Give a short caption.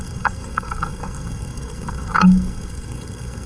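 Blue tits pecking at and landing on a wire-cage fat-ball feeder: a scatter of irregular clicks and taps.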